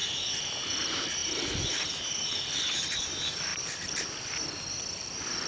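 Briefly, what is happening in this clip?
Steady chorus of crickets and other night insects, shrilling in several high bands, with scattered small clicks and knocks over it.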